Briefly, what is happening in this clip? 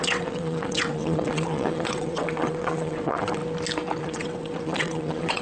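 Close-miked chewing and biting of paratha flatbread dipped in curry, with frequent short, sharp wet mouth clicks and smacks throughout. A faint steady hum runs underneath.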